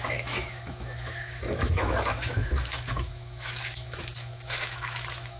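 Close-up crinkling and rustling of packaging and paper as a matted art print is lifted out of a subscription box, in scattered short bursts of handling noise.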